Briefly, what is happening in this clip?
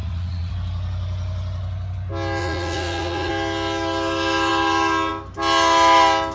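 Air horn of an approaching BNSF GE Dash 9-44CW freight locomotive sounding a multi-note chord: a brief toot.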